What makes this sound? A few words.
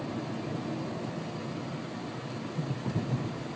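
car interior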